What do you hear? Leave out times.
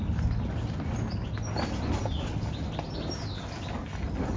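Labrador puppies chewing and tugging at a cardboard paper-towel tube, with scattered soft crunches, clicks and scuffles.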